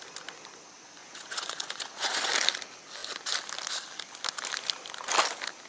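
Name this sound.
plastic packaging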